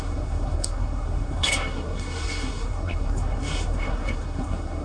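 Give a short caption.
A person eating fish soup and wheat swallow by hand: chewing and mouth noises with scattered sharp clicks, over a steady low hum.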